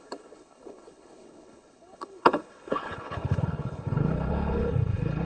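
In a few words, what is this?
scooter engine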